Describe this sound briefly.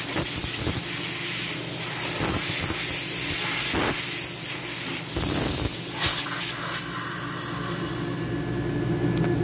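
Compressed-air blow gun blasting dust out of an air compressor cabinet: a loud hiss in repeated bursts that swell and ease, over a steady low machine hum.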